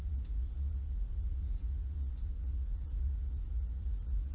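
Steady low rumble of background noise, with a few faint ticks.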